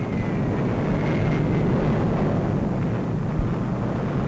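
Steady, loud rumble of an Atlas booster's rocket engines at liftoff, with a faint high tone sliding slightly downward over the first couple of seconds.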